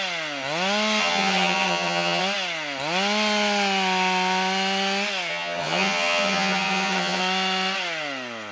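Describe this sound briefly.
Stihl MS 382 two-stroke chainsaw at full throttle ripping a board lengthwise into battens.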